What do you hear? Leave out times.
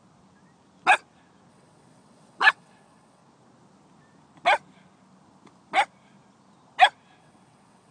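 Cocker spaniel puppy barking.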